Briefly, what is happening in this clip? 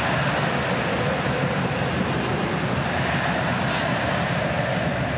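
Large football stadium crowd making a steady din.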